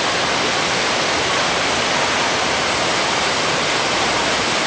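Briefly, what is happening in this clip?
Steady rushing noise, even and unbroken, with no separate events in it.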